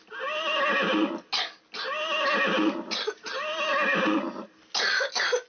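A wavering, whinny-like cry repeated four times, each about a second long and rising then falling in pitch, with a couple of sharp knocks between them and a short, louder scuffle of handling noise near the end.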